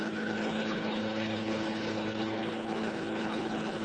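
Stihl BG 56 C gas leaf blower's two-stroke engine held at full throttle, running steadily at full speed. It no longer bogs down now that its carbon-clogged spark arrestor screen has been cleaned.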